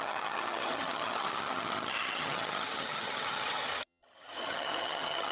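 Steady mechanical workshop noise with a few brief louder swells, cut off abruptly for a moment about three and a half seconds in, then running on at the same level.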